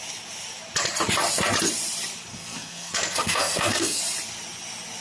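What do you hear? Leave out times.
Automatic eyelet machine punching a shade net's edge and riveting brass eyelets into it.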